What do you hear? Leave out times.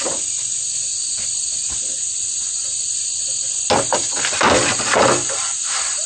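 Steady high-pitched chorus of insects, with scattered close rustles, clicks and knocks of handling. The rustling thickens into a louder spell late on.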